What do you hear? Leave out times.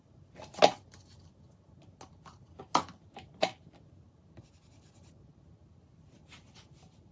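Scattered clicks and light knocks of hands handling a small glass bottle and the white plastic parts of an aroma diffuser on a wooden desk.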